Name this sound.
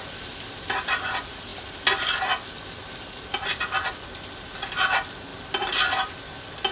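frying steak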